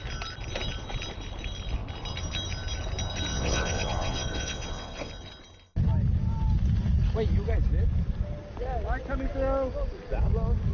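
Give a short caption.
Gravel bike rattling and clattering over a lumpy, rutted dirt singletrack, with many quick knocks from the wheels and frame.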